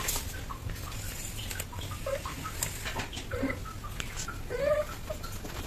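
Cats mating: a few short, soft chirping calls spaced a second or so apart, with faint clicks between them.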